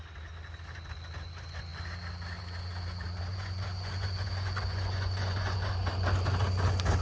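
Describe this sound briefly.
Ford F-250 pickup with a Snow Dogg VFX95II plow approaching while plowing snow. The engine hum and the rush of snow being pushed grow steadily louder, with a thin high whine over them.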